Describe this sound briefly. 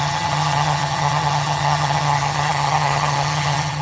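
Braun hand-held hair dryer switched on.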